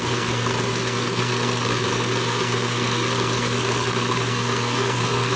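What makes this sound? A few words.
blender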